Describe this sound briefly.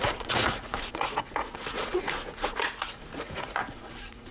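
Fabric and nylon webbing straps of a folding-kayak seat being handled: rustling, crinkling and scattered small clicks of buckles and straps being pulled through slots in a plywood seat base.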